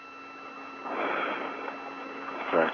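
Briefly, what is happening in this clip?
Spacewalk radio communications channel.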